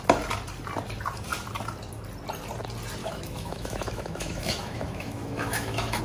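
Dogs eating raw chicken from stainless-steel bowls: wet chewing, crunching and smacking in quick irregular clicks, with a sharp knock of a steel bowl on the tile floor about half a second in.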